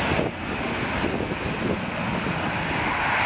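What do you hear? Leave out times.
Airliner's engines passing close by.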